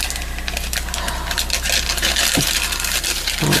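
A clear plastic bag crinkling and rustling as it is handled, with many small irregular crackles.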